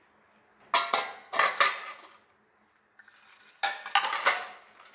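Aluminium pressure cooker and its lid knocking and clinking as they are handled: two short bursts of metal clanks, about a second in and again near four seconds.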